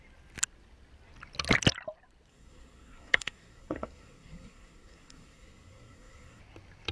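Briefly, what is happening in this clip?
Seawater sloshing and splashing against a camera held at the water's surface.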